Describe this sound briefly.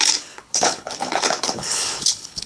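Marker tip scratching and scribbling on paper in short, uneven strokes.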